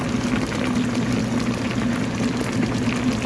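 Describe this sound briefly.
Coconut-milk sauce simmering in a pan of fish and vegetables, bubbling steadily with many small pops, over a steady low hum.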